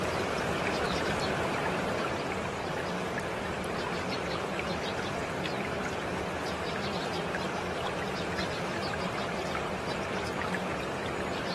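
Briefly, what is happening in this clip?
Steady rushing noise like a running stream, sprinkled with faint short high-pitched ticks or chirps.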